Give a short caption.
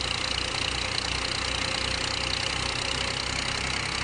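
Fiat 480 tractor's three-cylinder diesel running steadily at working speed, driving a threshing machine whose drum and fan add a continuous whirring rush.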